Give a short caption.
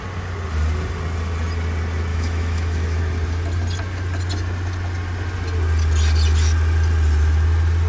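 Diesel engine of heavy earthmoving machinery running with a deep, steady rumble.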